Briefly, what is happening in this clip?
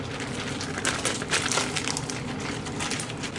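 Plastic bag of batter crinkling and rustling in irregular bursts as it is handled, while pieces of trout are put into it to be coated.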